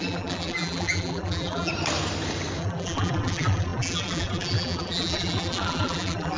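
Badminton rally: sharp racket-on-shuttlecock hits, the loudest about two seconds in, with short squeaks of court shoes on the mat, over a steady background of chatter in a large echoing hall.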